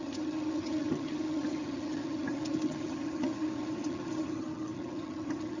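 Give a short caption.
Sliced onion and garlic frying in hot oil in a steel wok, sizzling.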